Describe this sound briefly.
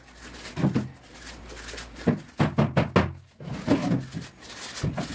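A hand scraper striking and chipping old paint off a wooden cabinet wall.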